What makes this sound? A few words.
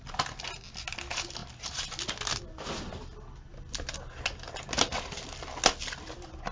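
card pack wrapper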